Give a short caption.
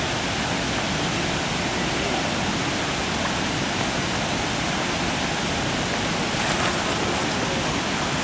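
Steady rush of running water, an even hiss that holds without a break.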